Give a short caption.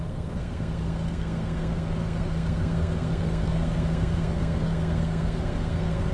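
Leyland Olympian double-decker bus's diesel engine heard from the upper deck while under way, a steady low drone.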